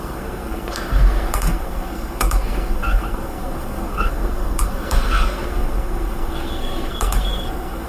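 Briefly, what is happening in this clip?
Computer keyboard typing and mouse clicks.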